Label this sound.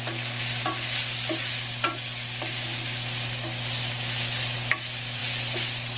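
frying food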